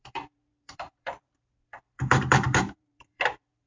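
Keys on a Commodore PET 8032 keyboard being typed one at a time, as sharp irregular clicks, with a louder quick run of keystrokes about two seconds in.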